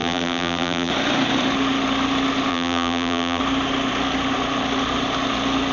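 Food processor motor and blade running steadily, chopping fresh pineapple chunks into a puree, with a steady hum that becomes more even about two seconds in. It cuts off abruptly at the end.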